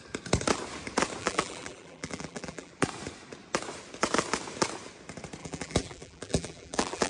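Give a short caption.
Fireworks display: a dense, rapid barrage of bangs and crackling as rising comets and aerial shells go off, broken by a few brief lulls.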